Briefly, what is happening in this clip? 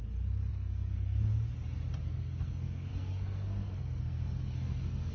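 A 2000 Toyota 4Runner's 3.4-litre V6 heard from inside the cabin while driving.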